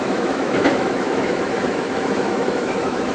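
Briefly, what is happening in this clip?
Tatra T3SU tram running along the track, heard from inside the car: a steady rumble with a few sharp knocks of the wheels over rail joints.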